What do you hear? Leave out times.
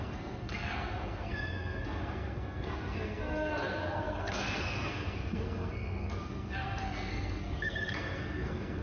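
Badminton rackets striking a shuttlecock during doubles rallies: sharp, irregular smacks.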